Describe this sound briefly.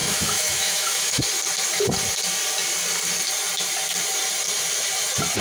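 Tap running a thin stream into a sink basin, a steady splashing hiss with scattered small drip ticks.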